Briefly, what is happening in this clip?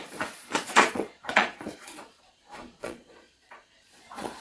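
Knocks and clatter of objects being handled in a small room.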